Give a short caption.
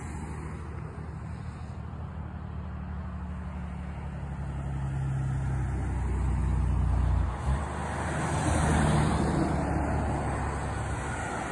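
Road traffic on a highway: a steady engine hum close by.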